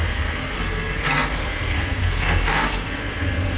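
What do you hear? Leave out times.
Heavy truck engine running with a low steady rumble as it slowly hauls a concrete bridge girder on a long telescopic trailer. A few short sharp rattles or hisses cut in now and then.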